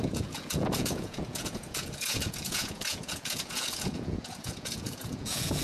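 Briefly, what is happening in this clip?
Outdoor pruning work sped up: a dense, irregular run of clicks, knocks and short rustling hisses from ladder and branch handling, with no steady motor running.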